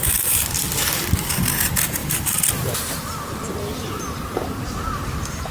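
Knife blade shaving a wooden stick into curls: a run of short scraping strokes. About three seconds in these stop, leaving a faint background with repeated short chirps.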